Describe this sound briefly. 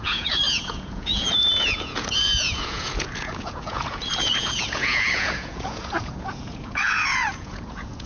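A flock of black-headed gulls calling, many harsh, overlapping screeching calls in bursts with short lulls, as the birds crowd and squabble around the pond.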